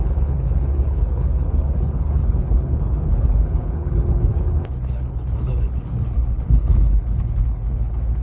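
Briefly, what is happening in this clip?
Road and engine noise inside a moving car's cabin.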